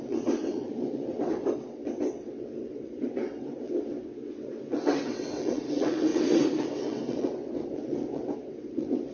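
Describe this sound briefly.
Passenger train running along the line, heard from the rear of the last coach.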